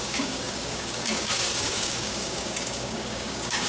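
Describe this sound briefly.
Steaks sizzling on a gas grill, a steady hiss, with a few sharp clicks of metal tongs against the grate as the steaks are lifted off.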